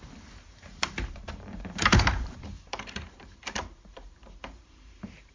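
Knocks and clicks of a door being handled, with one loud thunk about two seconds in, as of the door being shut, and smaller clicks after it.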